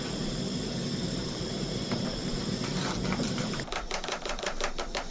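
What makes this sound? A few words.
spoon stirring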